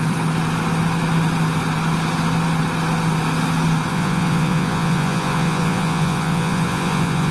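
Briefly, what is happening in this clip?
John Deere T560 Hillmaster combine harvester running steadily as it cuts winter oats: a constant drone of engine and threshing gear with a strong, even low hum.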